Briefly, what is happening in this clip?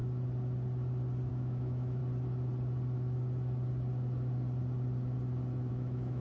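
Steady, loud drone of a small propeller plane's engine heard from inside the cabin in flight, dominated by a strong low hum.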